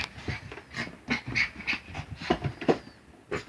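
Small dog panting in quick, irregular breaths while it plays.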